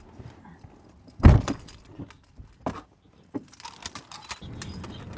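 A car's driver's door shuts with a heavy thump about one and a half seconds in, followed by clicks and a bunch of keys jangling as they are brought to the ignition.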